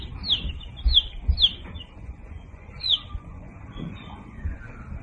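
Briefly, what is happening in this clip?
A baby chick peeping over and over.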